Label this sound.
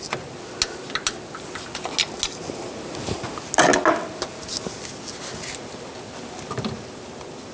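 pick on hose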